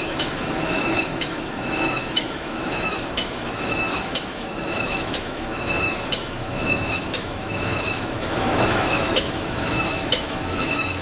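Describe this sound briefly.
Automatic poultry cut-up line running.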